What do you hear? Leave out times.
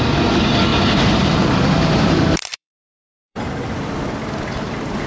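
Boeing 777-300ER's GE90 turbofans on approach.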